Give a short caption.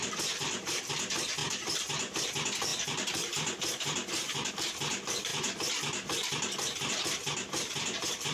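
Old horizontal single-cylinder diesel engine, a desi 'black engine', running at a steady speed with a fast, even clatter.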